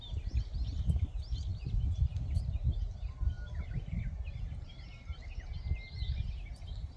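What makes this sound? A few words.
wind and birds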